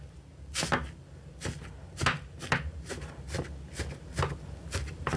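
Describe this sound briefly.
Slime squeezed and kneaded by hand, including iceberg slime with a dried crust, crackling and popping in quick irregular snaps.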